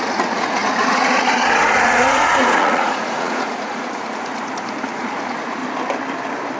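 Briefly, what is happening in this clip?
Winged dirt-track sprint cars' V8 engines running as the pack circles the track.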